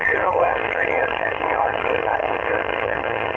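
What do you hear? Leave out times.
Shortwave upper-sideband aeronautical voice traffic on 8918 kHz (MWARA Caribbean-B), heard through an Icom IC-R30 receiver.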